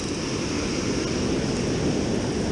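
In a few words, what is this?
ocean surf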